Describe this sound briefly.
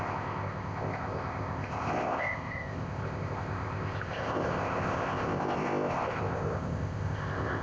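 Small waves washing up on a sandy shore.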